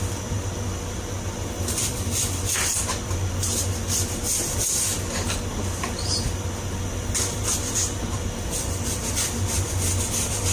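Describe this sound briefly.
Kitchen knife slicing a white onion into rounds on a plastic cutting board: a series of short, crisp cuts.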